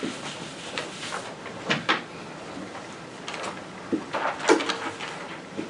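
Footsteps across a classroom floor: a few soft, scattered steps and light knocks as a person walks along a blackboard, with a brief squeak about four and a half seconds in.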